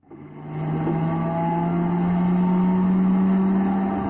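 Simulated engine sound played by the RC P-47's onboard sound system (Mr RC Sound 4.1 through transducers and a bass exciter), opening its start-up sequence with a loud, steady whine that fades in and slowly rises in pitch.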